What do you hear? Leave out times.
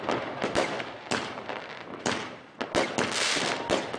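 Aerial fireworks going off in quick succession.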